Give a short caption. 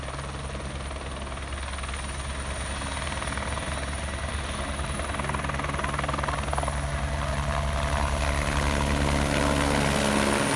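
Eurocopter AS355 N twin-turbine helicopter taking off and climbing away.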